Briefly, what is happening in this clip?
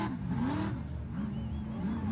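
Off-road race trucks' engines revving hard as they drive through the dirt course, the pitch sweeping up and down over and over as they accelerate and back off, over a steady engine drone.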